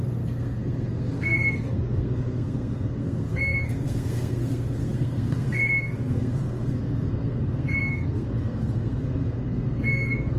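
Fujitec traction elevator car descending: a steady low hum and rumble from the ride, with a short high beep about every two seconds, one for each floor passed.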